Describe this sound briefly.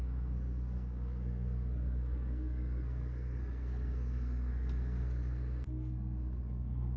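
Steady low engine drone of heavy construction machinery running.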